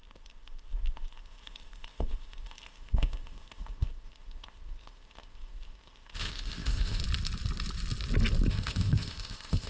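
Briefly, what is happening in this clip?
Muffled underwater sound picked up by a submerged camera: a low rumble of moving water with scattered sharp clicks.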